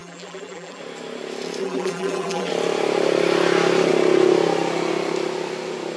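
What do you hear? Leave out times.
A motor vehicle passing by.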